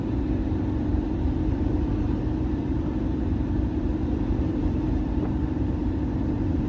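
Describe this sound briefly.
Train running with a steady low rumble.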